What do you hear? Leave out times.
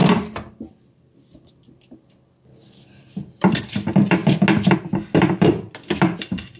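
Gloved hands and a wooden spatula patting and pressing a mashed potato and bulgur mixture flat on a ceramic platter: bursts of soft thuds and knocks, with the spatula and plate tapping against the counter.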